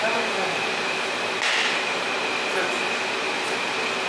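Steady hum of hall ventilation with a faint constant high tone, and a single sharp click about one and a half seconds in.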